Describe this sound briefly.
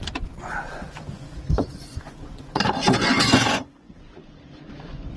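Knocks, bumps and clatter of someone moving about on a fiberglass bass boat deck.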